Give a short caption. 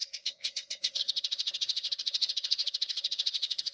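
Eurasian tree sparrows chirping.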